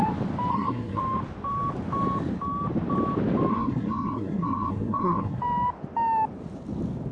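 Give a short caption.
Paraglider variometer sounding a steady run of short beeps, its pitch rising and falling with the climb rate: the sign of climbing in lift.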